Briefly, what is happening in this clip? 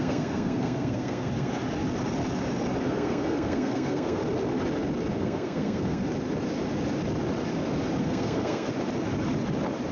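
Tait 'Red Rattler' electric suburban train rolling steadily through the yard, its wheels clattering over the points and rail joints, heard from an open window of the carriage.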